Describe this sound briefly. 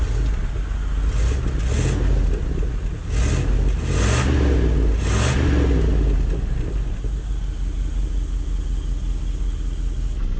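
Rolls-Royce Silver Spirit II's 6.75-litre V8 running at idle, heard at the exhaust tailpipe. It is steady.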